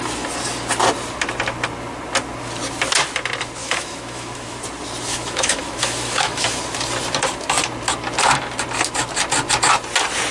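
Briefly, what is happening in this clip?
Irregular clicks, taps and knocks of hard plastic as the brittle plastic grille and housing of a Honeywell HW-690 window fan are gripped, pressed and pulled at to work them loose.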